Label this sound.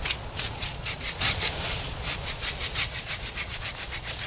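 hand saw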